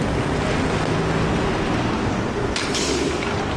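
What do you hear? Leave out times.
Inline skate wheels rolling on concrete, a steady rumble.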